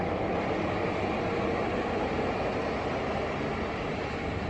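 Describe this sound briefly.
Passenger train on an electrified line rolling past.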